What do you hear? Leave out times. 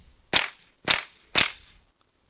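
Five rifle shots from a .22 rimfire mini rifle.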